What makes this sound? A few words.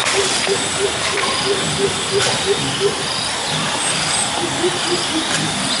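monkey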